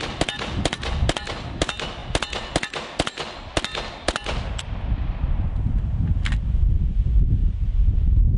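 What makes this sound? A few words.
rifle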